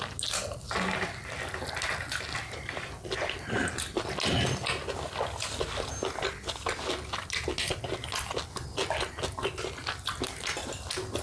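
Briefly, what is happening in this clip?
A person quietly chewing and biting a meal of mutton biryani, with wet mouth clicks and occasional crunchy bites.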